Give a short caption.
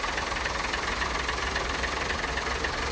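Heavy truck engine idling steadily, a low even running beat.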